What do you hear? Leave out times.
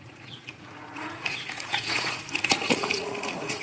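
A metal spoon knocks and scrapes in a large cooking pot as a stew is stirred.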